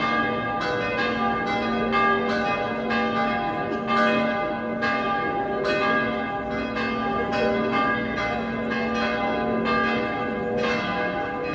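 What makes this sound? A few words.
church bell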